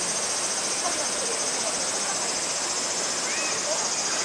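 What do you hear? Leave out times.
Mountain stream running over rocks, under a steady high-pitched insect drone with a fast pulse.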